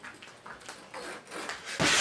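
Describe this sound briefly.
Gloved punches thudding into a hanging Everlast heavy bag.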